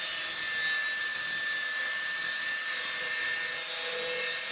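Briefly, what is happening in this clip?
Metabo HPT 5-inch, 10.5-amp angle grinder switched on with its paddle switch, its whine rising quickly to full speed.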